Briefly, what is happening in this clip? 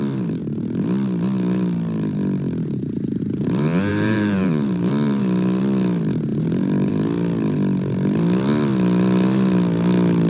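Radio-controlled model airplane's engine running as it lands and taxis in.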